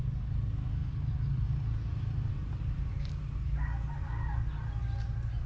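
A rooster crowing once, about four seconds in, over a steady low rumble.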